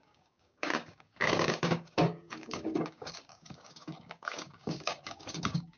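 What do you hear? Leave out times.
Plastic cling wrap crinkling and rustling in irregular bursts as it is pressed and smoothed around the rim of a steel bowl.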